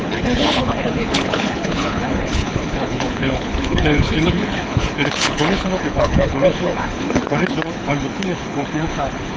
Meñakotz (basque country)
2009/7/21. 13:57h. Meñakotz. Some stupid conversations on a summer day in the beach.